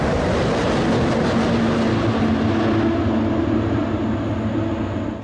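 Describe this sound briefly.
A high-speed maglev train, the L0 series SCMaglev, passing with a loud rushing noise.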